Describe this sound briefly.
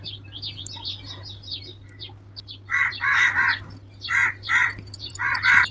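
Birds calling.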